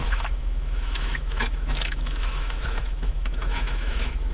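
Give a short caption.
Bare hands scraping and digging into wet, muddy privy soil, with irregular scrapes and crumbling dirt, over a low steady hum.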